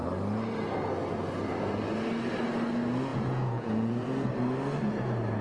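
Off-road 4x4's engine revving hard under load in mud, its pitch rising and falling several times as the throttle is worked.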